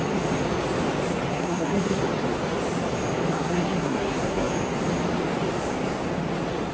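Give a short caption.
New York City subway trains moving through an underground station: a steady, loud rumble of wheels on rail under a low hum.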